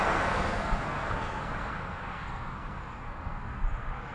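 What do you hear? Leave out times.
Jet engine noise from a taxiing DHL Boeing 777 freighter's twin GE90 engines, heard as a rushing sound that swells and fades several times.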